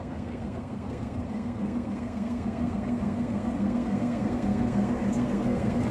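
MaK 450C diesel shunting locomotive running as it pulls a coach slowly up and past, growing steadily louder. Its low engine note wobbles slightly in pitch about twice a second.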